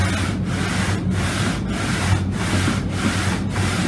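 Sandpaper on a long straight edge drawn back and forth along the edges of two guitar top halves, jointing them for a glue-up: a rhythmic rasping scrape, about seven strokes at a little under two a second.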